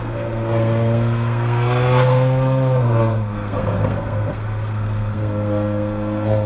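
Honda Accord 1.5-litre turbocharged four-cylinder with a downpipe and front pipe and the resonator and muffler deleted, heard from inside the closed cabin. The engine note climbs for about two seconds, drops away sharply around two and a half seconds in, then settles to a steady, lower note.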